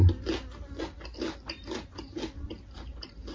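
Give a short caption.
Close mouth sounds of eating: soft chewing and many small wet clicks as raw cucumber and mackerel chili paste are chewed, over a steady high-pitched hiss.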